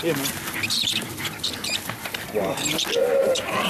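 Men's excited wordless calls and whoops, with short high-pitched squeaks scattered among them.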